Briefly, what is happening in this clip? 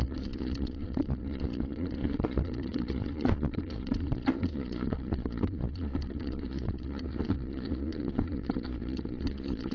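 Bike rolling fast over a rough dirt trail behind a pulling dog: a steady low rumble of tyres and wind on the camera microphone, with frequent rattles and knocks as it goes over bumps.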